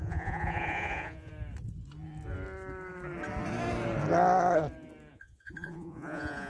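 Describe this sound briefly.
Flock of sheep bleating, many calls overlapping one after another with hardly a pause, each call quavering.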